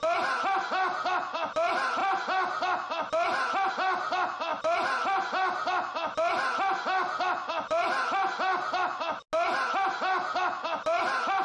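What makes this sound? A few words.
laughter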